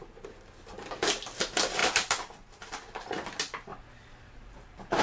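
Action figure packaging being handled and opened, cardboard box and clear plastic blister tray: a run of crackling clicks and rustles, densest from about a second to three and a half seconds in, with another burst near the end.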